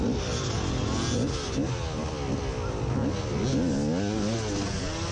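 KTM enduro motorcycle engine revved up and down again and again in short blips, the rider feathering the throttle to pick the bike over logs in deep sand.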